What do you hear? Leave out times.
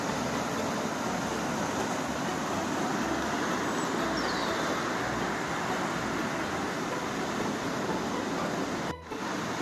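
Steady rushing of a river in flood, the swollen current running strong.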